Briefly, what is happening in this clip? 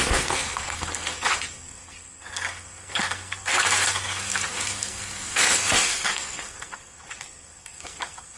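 Irregular sharp cracks and snaps of an egrek, a long-poled harvesting sickle, cutting into oil palm fronds and fruit-bunch stalks, with crackling leaves.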